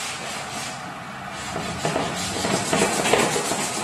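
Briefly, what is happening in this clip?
Charcoal being worked into drawing paper: a hand rubbing and stroking charcoal across the sheet, a dry scratchy hiss made of many short strokes.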